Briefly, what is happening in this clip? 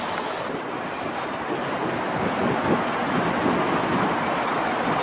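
Flexity Outlook low-floor streetcar running on its rails.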